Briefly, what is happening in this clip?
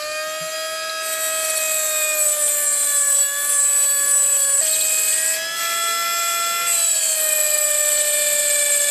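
Carbide burr spinning in a Foredom flex-shaft rotary tool set up as a tool post grinder on a lathe, cutting a groove in a steel part: a high whine whose pitch sags and recovers as the burr bites.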